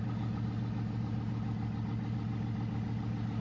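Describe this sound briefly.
Bugatti Veyron's quad-turbo W16 engine idling steadily.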